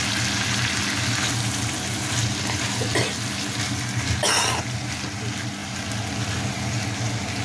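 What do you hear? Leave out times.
Potatoes and freshly added spinach sizzling in a frying pan over a steady low hum.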